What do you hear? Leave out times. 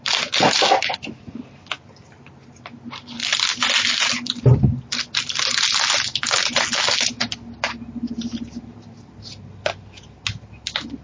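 Foil wrapper of a football trading-card pack being torn open and crinkled by hand, in several bursts of rustling.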